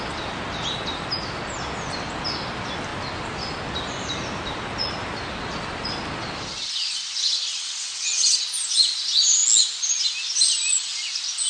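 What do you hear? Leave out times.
Forest birds chirping and calling over the rumble and wind noise of a moving open safari jeep.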